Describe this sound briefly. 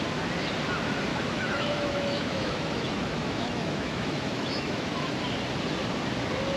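Outdoor park ambience: a steady, even rushing noise with faint distant voices and short high chirps over it.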